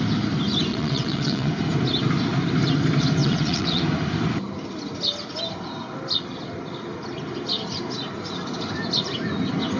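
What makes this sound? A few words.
birds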